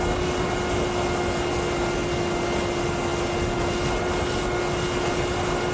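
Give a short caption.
The F80 2500 kV brushless motor and HQ 6×4.5 two-blade propeller of a small FPV flying wing in flight, giving a steady high whine at near-constant throttle.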